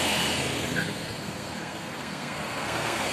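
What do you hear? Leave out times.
Road traffic passing close by: a car and motorcycles go past one after another, about four rises and falls of engine and tyre noise.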